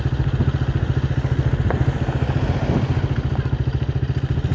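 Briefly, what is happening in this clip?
Motorcycle engine running steadily with a rapid, even pulse while riding along a rough road.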